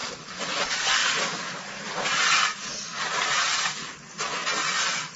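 A rake dragged through loose gravel in irregular strokes, spreading it out, with a rough scraping and crunching that swells and fades every second or so.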